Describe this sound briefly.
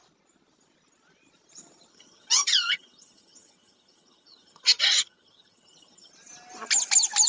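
Indian ringneck parakeets calling.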